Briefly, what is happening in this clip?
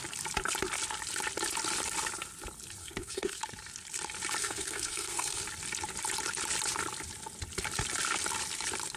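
Chunks of dry clay dirt crumbling and crunching in the hands, with many small cracks, as crumbs and dust fall into a bucket of water below.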